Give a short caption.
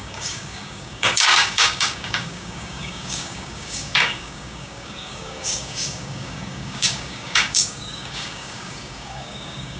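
Carrom game.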